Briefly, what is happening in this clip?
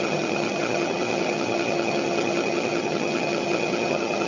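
Industrial machinery running steadily: a constant mechanical hum with a high whine on top.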